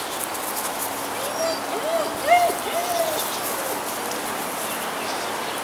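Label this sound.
animal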